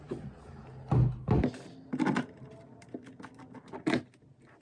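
Knocks and clicks of roller skate wheels going onto their axles and a skate tool working the axle nuts: two loud thunks about a second in, then scattered sharper taps and clicks.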